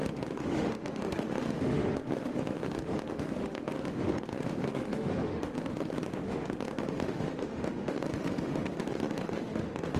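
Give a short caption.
Fireworks display's closing barrage.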